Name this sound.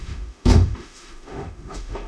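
cordless drill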